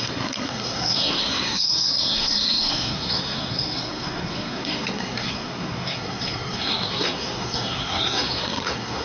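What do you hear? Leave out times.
Woodland birds chirping and singing, with a few faint snaps from twigs burning in a small steel twig stove.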